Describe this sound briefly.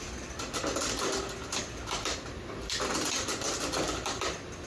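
Irregular sharp clicks and short bouts of light metal clatter and scraping from hand work on a bicycle, tools and parts being handled during a repair.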